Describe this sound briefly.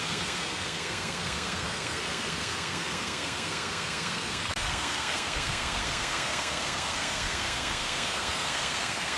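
Waterfall pouring into a rocky pool: a steady hiss of falling water.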